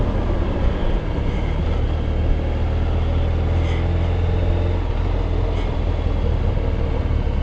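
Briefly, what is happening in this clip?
Motorcycle engine running while ridden, steady for most of the time.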